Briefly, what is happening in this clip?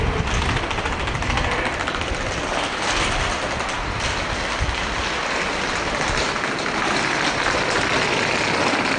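Night-time city street noise: a steady wash of road traffic heard from an elevated walkway.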